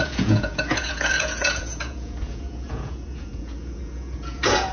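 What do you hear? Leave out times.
Wire whisk stirring hot milk and eggs in a stainless steel saucepan.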